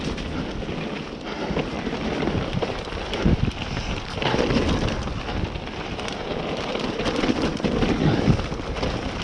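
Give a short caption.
Mountain bike riding down a trail at speed: tyres rolling over the dirt, the bike rattling and knocking over bumps, and wind buffeting the microphone.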